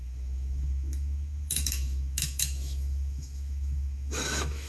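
A 1–2 inch micrometer's ratchet thimble clicking as it is snugged onto a turned test bar: a quick cluster of clicks, then two more, over a steady low hum. Near the end comes a short scraping rustle as the micrometer is slid off the bar.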